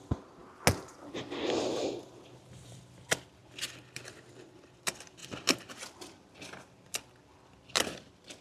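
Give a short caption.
Coleus stems and dry hosta leaves being pulled up and torn off by hand: faint, scattered sharp snaps and clicks with a few short spells of leaf rustling.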